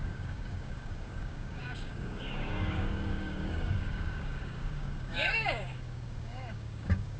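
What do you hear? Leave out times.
BMW E39 M5's 4.9-litre V8 heard from inside the cabin, revving up and down as the car accelerates and eases off between corners.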